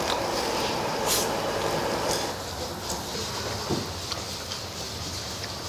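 Beef sizzling on a tabletop barbecue grill, a steady hiss with a few light clicks of metal utensils.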